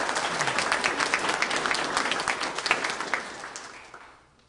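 Congregation applauding, many hands clapping at once, fading out near the end.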